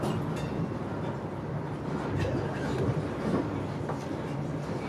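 Steady interior running noise inside a coach of an InterCity 125 (HST) travelling at speed: a continuous wheel-on-rail rumble with a few faint clicks over the rails.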